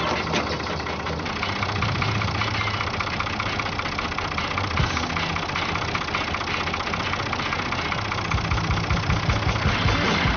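1982 Fiat 440 tractor's diesel engine idling steadily with an even diesel clatter, running again after its fuel system has been bled of air.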